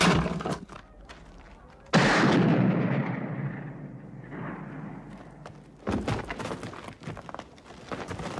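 A pistol shot about one and a half seconds in, sudden and loud, with a long echoing tail that fades over several seconds. A sharp bang comes just before it at the very start, and a cluster of sharp knocks about five and a half seconds in.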